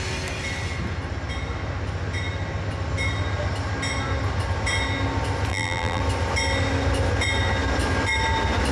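Two GE Genesis P42DC diesel locomotives passing at close range, their engines running with a deep rumble that grows louder as they come alongside. A locomotive bell rings steadily, a bit more than once a second.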